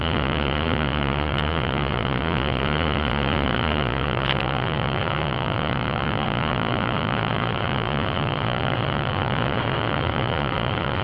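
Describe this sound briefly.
Light propeller airplane's piston engine and propeller droning steadily in flight, heard from inside the cabin along with the rush of airflow.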